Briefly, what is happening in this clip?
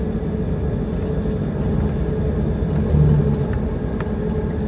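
Steady engine and road drone inside a tractor-trailer's cab at highway speed.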